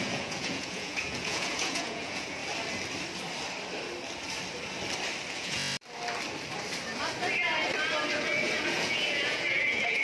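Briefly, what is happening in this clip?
Supermarket background sound: indistinct voices of shoppers and staff over a steady hubbub.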